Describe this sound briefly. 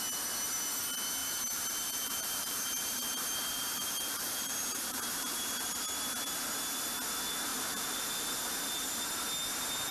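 F-16's afterburning turbofan engine running on a test stand.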